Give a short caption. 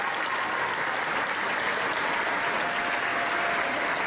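Large standing audience applauding, a dense, steady sound of many hands clapping, with a few voices calling out over it.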